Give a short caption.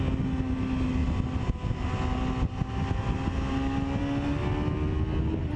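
Honda CBR900RR's inline-four engine at speed, heard from onboard over a steady rush of wind and road noise.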